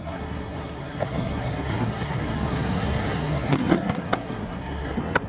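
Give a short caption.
Aerial firework shells bursting in a display.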